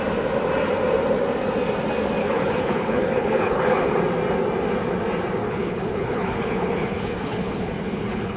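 Airbus A320 airliner climbing out after takeoff, its jet engines giving a steady low roar that swells to about three and a half seconds in and then slowly fades as the plane draws away.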